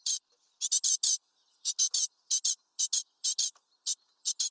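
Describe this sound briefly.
Small songbird chirping.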